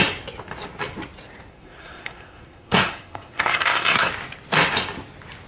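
A tarot deck being shuffled by hand: quick runs of sharp card clicks and slaps, the densest flurry about two and a half to four and a half seconds in, with quieter gaps between.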